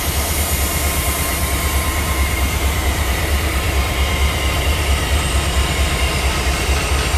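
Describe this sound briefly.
Idling diesel-electric freight locomotives, a GP38-2 among them.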